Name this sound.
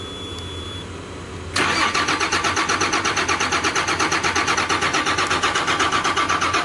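tractor engine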